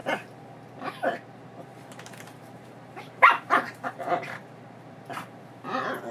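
Excited Chihuahua-mix dog barking and yipping in short bursts, the loudest a quick run of several about three and a half seconds in, a longer whining call about six seconds in; she is worked up at having her leash put on for a walk.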